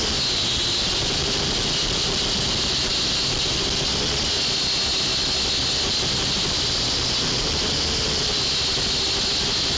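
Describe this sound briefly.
Small, inexpensive quadcopter's electric motors and propellers whining loud and steady, heard up close from its own onboard camera.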